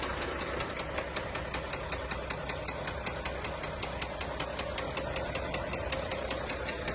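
Volvo D13C inline-six diesel running at idle with a rapid, regular, sharp knock from inside the engine. The knock is the sign of a serious internal failure; this engine went on to seize.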